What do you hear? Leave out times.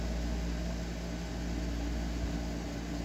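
A steady low machine hum made of several even tones over a soft hiss.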